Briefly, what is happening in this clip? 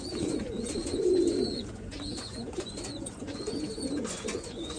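Domestic pigeons cooing in a continuous low, warbling murmur.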